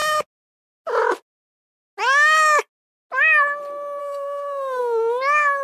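A domestic cat meowing four times. Two short rough meows come first, then a clear meow that rises and falls. About two and a half seconds in, a long drawn-out meow begins, wavering up and down in pitch for about four seconds.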